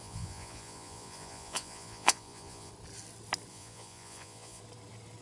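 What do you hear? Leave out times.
Wooden A-frame sound machine driven by a small electric motor, its swinging wooden leg knocking.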